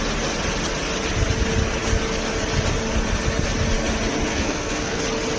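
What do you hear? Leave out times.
Automatic horizontal hydraulic waste-paper baler and its feed conveyor running: a steady machine drone with a few faint hum tones.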